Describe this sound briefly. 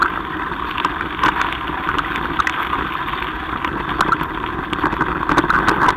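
Mountain bike rolling along a gravel track: a steady rumble of tyres on loose stones and wind on the microphone, with frequent small clicks and rattles.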